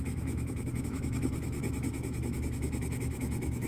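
Yellow colored pencil scratching on drawing paper, rubbed lightly in small circles, giving a quick, even run of scratchy strokes.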